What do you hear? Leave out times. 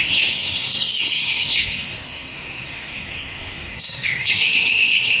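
A songbird singing faintly.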